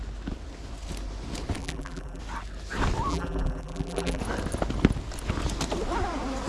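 Rustling and snapping of brush and twigs as someone pushes through undergrowth and handles a barbed-wire fence, while a German Wachtel (Deutscher Wachtelhund) tracking dog whines close by. The whines come in from about halfway through and carry on to the end.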